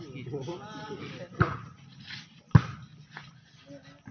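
A volleyball struck by hand twice, about a second apart: two sharp slaps during a rally. Players' voices call out around them.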